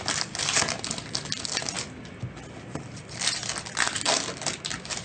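Trading-card pack wrappers crinkling and tearing as packs are opened by hand, in bursts with a short lull about halfway through.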